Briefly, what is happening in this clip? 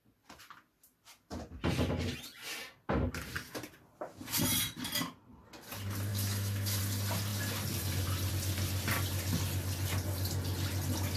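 Kitchen sink work: bursts of running tap water and dishes clattering, broken by a few sudden silences.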